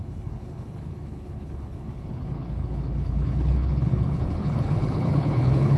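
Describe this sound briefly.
Hino Blue Ribbon KC-HU3KMCA city bus diesel engine running steadily.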